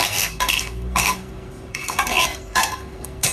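Metal fork and tin can clinking and scraping against a stainless steel saucepan as canned baked beans are emptied in: a dozen or so irregular sharp clinks and scrapes.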